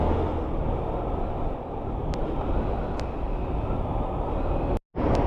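Honda Wave 110 motorcycle being ridden at speed: steady engine, wind and road noise on the rider's microphone. The sound drops out completely for a moment about five seconds in.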